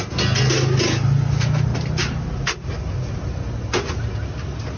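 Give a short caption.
Steady low rumble of street traffic, with several sharp clinks of metal utensils and pans on a stainless-steel food cart.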